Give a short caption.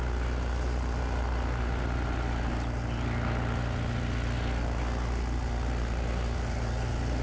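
Small aircraft's engine running steadily in flight, heard from a camera mounted on board.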